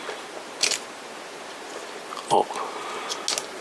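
Plastic parts of a Transformers Titans Return Shockwave figure clicking as they are folded by hand during its transformation. There are a few short, sharp clicks: a double click about a second in, a louder short sound a little past halfway, and two clicks near the end.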